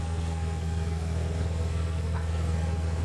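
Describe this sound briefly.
Cessna 172's piston engine and propeller droning steadily in the cockpit, with a constant rush of airflow noise, on final approach to land.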